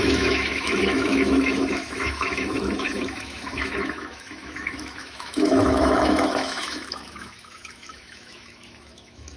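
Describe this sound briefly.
Rheem toilet flushing.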